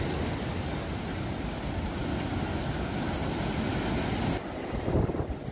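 Storm surf breaking and washing against an eroding sandy bank, with strong wind buffeting the microphone; the sound shifts abruptly about two-thirds of the way through.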